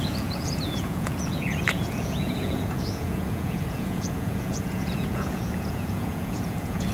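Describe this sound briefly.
Outdoor ambience over water.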